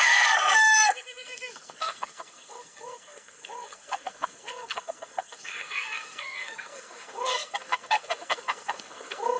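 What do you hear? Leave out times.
A large flock of chickens and roosters clucking all through, with many short overlapping calls as they crowd in at feed time.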